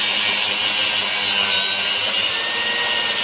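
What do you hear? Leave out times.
Parkside PMNF 1500 A1 wall chaser with twin diamond blades: the motor spins up to a steady whine.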